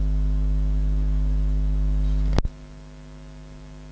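Steady electrical mains hum with a ladder of overtones from the recording chain. About two-thirds of the way through, a sharp click cuts it down to a much fainter hum, and a second sharp click comes at the very end.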